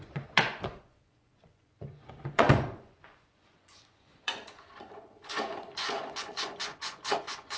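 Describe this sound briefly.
Socket ratchet clicking in two long runs of rapid, even clicks.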